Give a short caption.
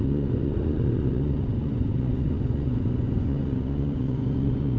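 Motorcycle engine running steadily while riding, with wind and road noise; the engine note drifts gently up and down with the throttle.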